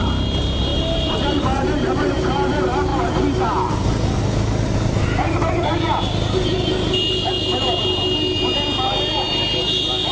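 Shouting voices over the steady low running of motorcycle engines riding alongside a racing bullock cart. A steady high-pitched tone sounds briefly near the start and comes back from about five and a half seconds in.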